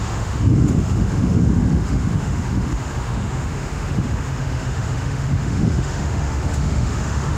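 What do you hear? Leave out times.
Wind buffeting the microphone: an uneven, fluttering low rumble that rises and falls.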